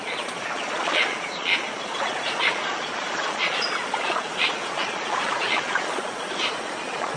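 Natural outdoor ambience: an even hiss with many short bird calls scattered through it, cutting off abruptly shortly before the end.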